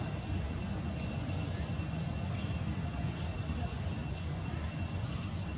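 Steady high-pitched drone of insects, unbroken throughout, over a constant low rumble.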